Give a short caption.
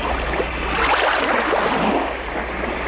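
Ocean surf.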